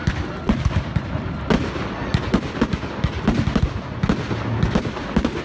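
Fireworks display: aerial shells bursting in more than a dozen sharp, unevenly spaced bangs.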